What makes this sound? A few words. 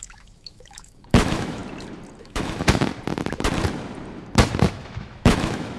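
fireworks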